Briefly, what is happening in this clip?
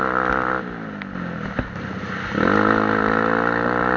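Engine of an off-road racing machine heard from on board, revving up through the gears and backing off again and again. The pitch climbs.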